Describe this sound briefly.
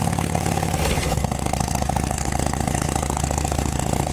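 2006 Harley-Davidson Road King Classic's Twin Cam 88 V-twin running through Cycle Shack aftermarket pipes under way.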